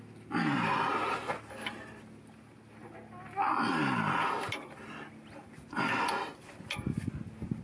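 A man grunting with effort four times, each a breathy sound falling in pitch, as he forces seized brass air-line fittings loose with a combination wrench. Sharp metallic clicks of the wrench on the fittings come in between.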